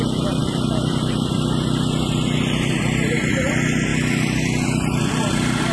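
A motor engine running steadily at a constant speed, a continuous even hum, with people talking in the background.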